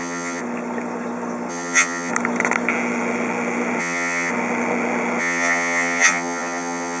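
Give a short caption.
Steady hum and hiss of a running aquarium's air pump and bubble curtain.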